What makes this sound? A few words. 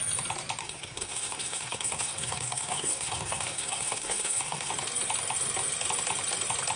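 relays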